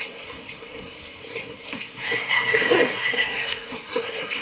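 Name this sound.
rooster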